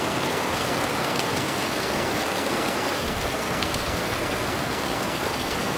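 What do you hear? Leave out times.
Steady rush of running water with no rhythm or pitch.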